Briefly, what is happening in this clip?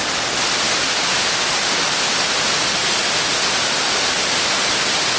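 Steady rush of water from a tall waterfall, an even noise without let-up.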